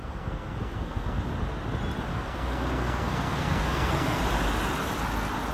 Soundscapes > Urban
Electric tram operating on metal rails. High-pitched rail friction and metallic wheel screech, combined with steady electric motor hum. Rhythmic clacking over rail joints, bell or warning tone faintly audible. Reflections of sound from surrounding buildings, creating a resonant urban atmosphere. Recorded on a city street with embedded tram tracks. Recorded on iPhone 15 in Tampere. Recorded on iPhone 15 outdoors at a tram stop on a busy urban street. Used for study project purposes.
tramway, tram, transport